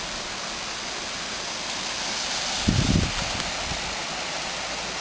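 Fast mountain stream rushing over boulders, a steady hiss of water. A brief low thump about three seconds in.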